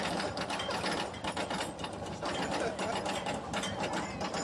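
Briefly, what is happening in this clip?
Roller coaster lift-hill clatter: the Viper train's chain lift and anti-rollback dogs clacking rapidly and steadily as the car climbs.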